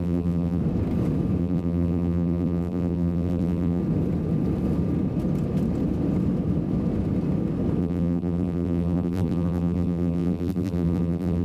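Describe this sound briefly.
Cabin noise aboard an Airbus A320: a steady engine and airflow rumble with a pulsing tone while the jet rolls along the ground.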